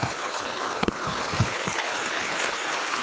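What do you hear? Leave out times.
Steady rushing hiss of heavy rain and floodwater running across a road.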